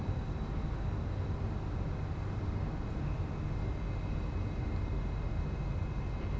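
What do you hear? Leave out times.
Steady low hum and rumble of a Singapore MRT Circle Line train standing at a station platform, heard from inside the carriage with its doors open.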